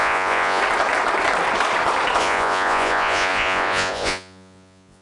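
Audience applauding in a lecture hall, many hands clapping steadily, cut off abruptly about four seconds in.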